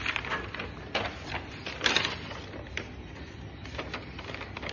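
Paper rustling and crinkling in several short bursts as a child handles and flips the pages of an IKEA assembly instruction booklet.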